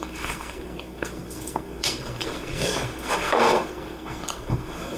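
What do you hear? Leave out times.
Handling noises while eating at a table.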